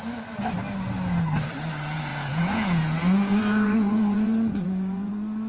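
Rally car engine as the car slows through a hairpin, revs falling, with a quick rise and fall in pitch about two and a half seconds in. It then accelerates away through two upshifts, each a sudden drop in pitch. The engine is loudest as the car passes closest, around two and a half to three and a half seconds in.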